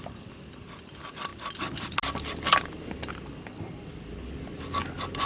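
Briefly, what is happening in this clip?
Fish scales being scraped off a whole bhetki (barramundi) against a bonti blade: irregular crisp scraping strokes and clicks of scales flicking off, with a few sharper clicks along the way.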